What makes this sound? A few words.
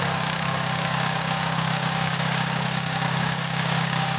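small engine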